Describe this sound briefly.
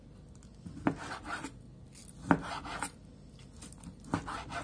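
Kitchen knife slicing raw chicken on a bamboo cutting board.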